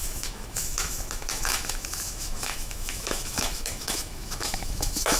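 Small packet of instant yeast crinkling in the hands as it is torn open and tipped out: a run of irregular, sharp crackles.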